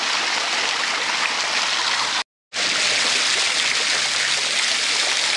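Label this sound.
stream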